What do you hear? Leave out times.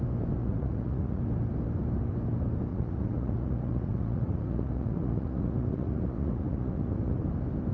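Cyclone RX3 motorcycle engine running steadily at cruising speed. Its hum is even, with no gear changes or throttle blips.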